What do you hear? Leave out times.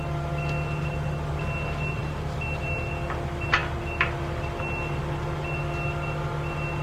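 Kubota skid steer's engine running under load while its reversing alarm beeps steadily and evenly as it backs up, towing a tractor.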